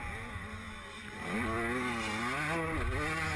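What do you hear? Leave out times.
85cc two-stroke motocross bike engine being ridden hard, its revs climbing and dropping several times as the throttle is worked through a corner and down the straight, heard from a helmet camera. A few dull knocks hit the microphone along the way.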